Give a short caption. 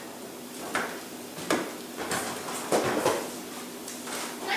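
Ragdoll cat meowing.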